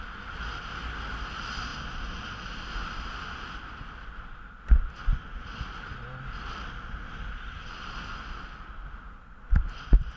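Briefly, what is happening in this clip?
Skis sliding and hissing over snow, with wind rumbling on the microphone.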